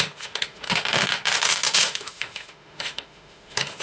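A clear plastic wrapper crinkling and a plastic paint palette case clicking as a Derwent tinted charcoal paint pan set is handled. There is a sharp click, then about a second and a half of crackling, then a few light ticks.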